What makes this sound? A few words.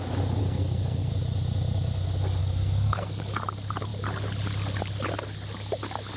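truck engine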